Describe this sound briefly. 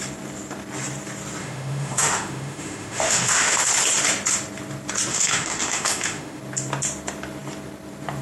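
Handling noise from unboxing a motherboard's accessories: paper card stock and plastic packaging rustling and crinkling under gloved hands.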